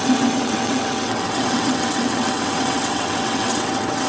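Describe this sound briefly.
Metal lathe running with a steady whine over a hiss of machining noise.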